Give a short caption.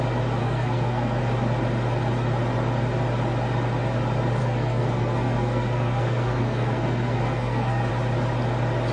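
A steady low mechanical hum that stays the same throughout, with no other sounds over it.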